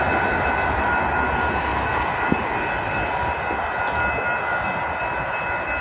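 Steady distant road traffic noise with a faint, steady high-pitched whine, and a single light tap about two seconds in.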